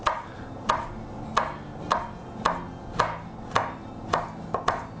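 A large kitchen knife slicing a guindilla chili pepper into rings on a plastic cutting board. The blade knocks the board at an even pace, just under twice a second, about ten cuts in all.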